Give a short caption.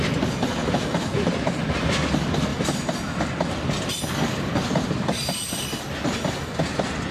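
Freight train wagons rolling past, their steel wheels clicking steadily over the rail joints.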